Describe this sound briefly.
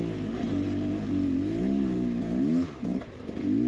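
Beta X Trainer 300 two-stroke dirt bike engine revving up and down continually under throttle on a steep, rough trail climb, its pitch rising and falling with each blip.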